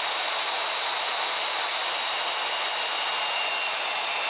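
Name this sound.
band saw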